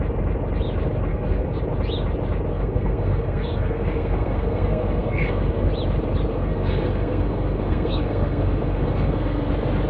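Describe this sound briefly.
Fadroma Ł-200 wheel loader's diesel engine idling steadily.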